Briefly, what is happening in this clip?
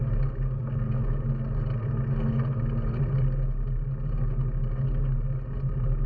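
Steady riding noise from a mountain bike rolling along asphalt: wind rushing over the bike-mounted camera's microphone, with the steady hum of the knobby front tyre on the road.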